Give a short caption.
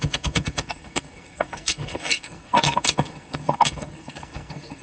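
Screwdriver backing small screws out of a plastic battery compartment: a string of light, irregular clicks and scrapes, with a few louder taps.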